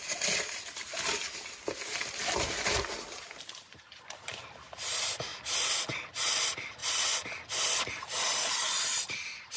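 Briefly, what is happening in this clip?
Face being washed by hand at close range.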